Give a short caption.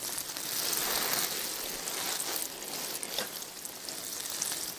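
Rain falling.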